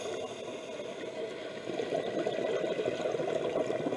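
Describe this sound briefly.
Underwater scuba breathing.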